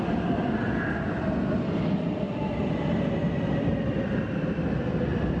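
Munich U-Bahn metro train pulling into an underground platform: a loud, steady rumble of wheels on rail, with a motor whine that falls slowly in pitch as the train slows.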